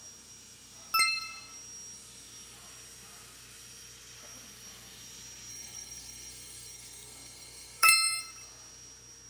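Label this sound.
metal ding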